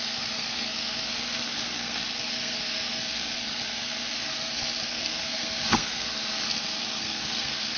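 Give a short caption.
Steady electrical hum and hiss from a sewer inspection camera rig, with a few sharp clicks spread through it as the camera head is pulled back along the drain pipe.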